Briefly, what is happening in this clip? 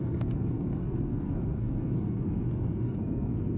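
Steady, deep roar of jet engines and airflow heard inside the cabin of an Airbus A340-600, its Rolls-Royce Trent 500 engines running in flight.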